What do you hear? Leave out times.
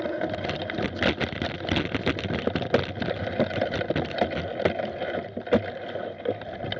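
Mountain bike ridden fast downhill over a bumpy dirt trail, heard on board: tyres rumbling on dirt and the bike rattling and clattering over roots and bumps, with many sharp knocks.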